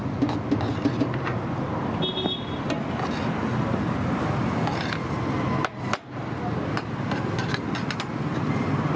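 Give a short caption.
Road traffic with vehicle horns honking.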